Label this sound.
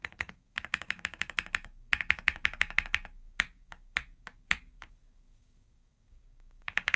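mechanical keyboard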